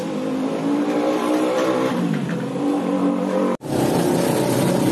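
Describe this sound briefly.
Light metal clinks and scrapes of a steel hinge bracket and its bolt being handled and fitted on a steel door frame, a few sharp clicks scattered through. Under them runs the hum of a vehicle engine whose pitch rises and falls.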